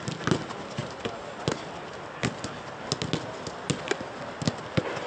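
Footballs being kicked in a quick passing drill on a grass pitch: a fast, irregular run of sharp thuds, several a second.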